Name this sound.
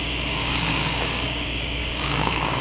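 pouring liquid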